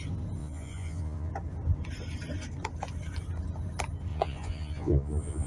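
Coach cabin noise while moving off at low speed: a steady low engine hum with scattered light clicks and rattles.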